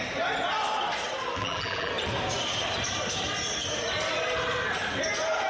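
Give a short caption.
Basketball dribbled and bouncing on a hardwood gym court during play, mixed with players' voices echoing in the large gym.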